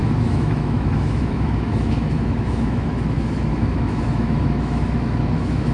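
Large truck's engine running steadily, a low even rumble with a faint steady whine above it.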